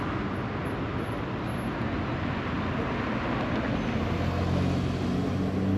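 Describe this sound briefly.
Porsche 911 sports car engine accelerating.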